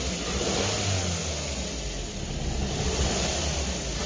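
Daihatsu Gran Max four-cylinder petrol engine running with an uneven, shaking drone: it is misfiring on one cylinder because its number 4 ignition coil has failed.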